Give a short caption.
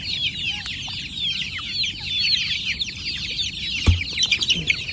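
A flock of free-range kampung chickens, many of them young birds, peeping continuously in short, high, falling chirps.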